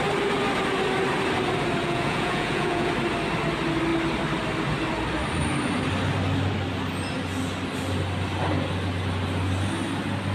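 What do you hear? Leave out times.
Heavy diesel machinery running inside a rock tunnel.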